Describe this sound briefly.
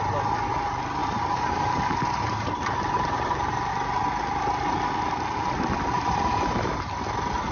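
Royal Enfield Himalayan's single-cylinder engine running as the bike is ridden.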